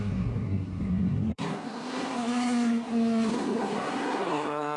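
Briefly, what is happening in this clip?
Road traffic passing close by: cars and a van go by one after another, each swelling and fading.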